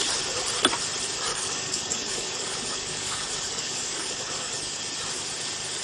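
Steady outdoor noise hiss on a camcorder's microphone, with one sharp click about half a second in and a few faint ticks afterwards.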